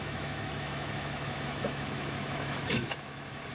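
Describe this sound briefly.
Truck engine idling under a few sharp clunks and knocks.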